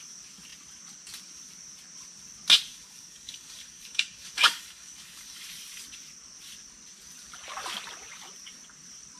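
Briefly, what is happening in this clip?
Insects drone steadily in the forest while someone works through dry undergrowth. Several brushing rustles come and go, and a few sharp snaps stand out.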